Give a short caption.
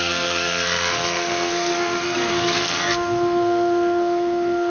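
Rockwell/Delta 24-inch planer, Model 22-503, running with a steady hum.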